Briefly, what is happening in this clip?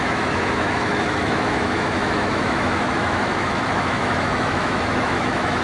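Ship's engine-room machinery running: a loud, steady din with a few faint steady hums underneath.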